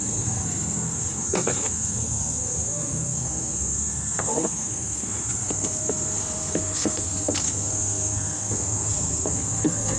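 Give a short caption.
Steady high-pitched chirring of insects in the background.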